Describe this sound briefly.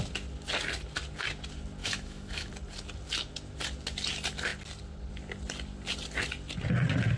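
Rubber-gloved hands handling dough and a plastic bowl: scratching, crinkling and rubbing.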